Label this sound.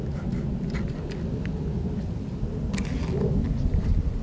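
wind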